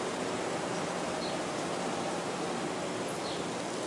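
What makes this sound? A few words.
static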